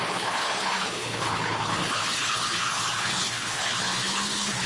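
Van engine running steadily under load while the van is pushed on an icy, snow-covered road, the revs rising and falling once near the end.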